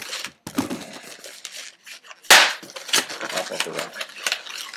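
Latex twisting balloons squeaking and rubbing against each other as they are twisted and wrapped, with one sharp loud crack about two and a half seconds in.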